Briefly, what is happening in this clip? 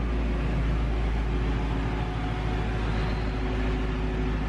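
Whipple-supercharged Shelby GT350R's 5.2-litre flat-plane-crank V8 with Borla exhaust idling as the car creeps into a parking space. It makes a loud, steady low rumble with no revving, and the concrete parking garage around it colours the sound.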